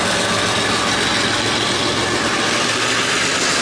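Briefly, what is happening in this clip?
Diesel-hauled train of passenger coaches rolling past, with a loud, steady noise of wheels on rails.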